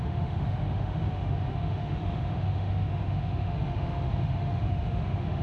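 Steady low road and engine noise of a car at highway speed, heard from inside the cabin.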